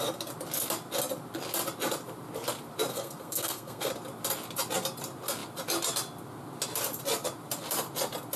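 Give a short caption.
Aviation tin snips cutting thin sheet steel: an irregular run of short, sharp metallic snips and crunches, with the loose sheet clinking as it is handled.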